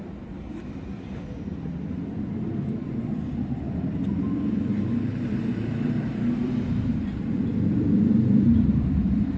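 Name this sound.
vehicle engine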